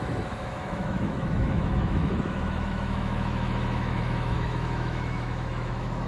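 Cummins QSM11 inline-six diesel of a Kalmar reach stacker idling with a steady low hum.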